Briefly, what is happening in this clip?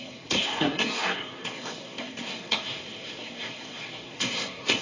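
Metal spatula scraping and knocking against a steel kadhai while stirring thick masala paste, in irregular strokes, some with a brief metallic ring, over a low sizzle of the frying masala.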